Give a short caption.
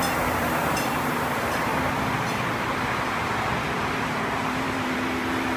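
Stadler GTW diesel multiple unit rolling slowly into the platform: a steady rumble of wheels and diesel engine.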